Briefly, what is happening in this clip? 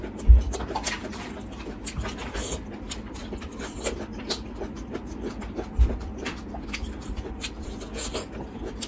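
Close-miked chewing and mouth sounds of a person eating rice and vegetables by hand.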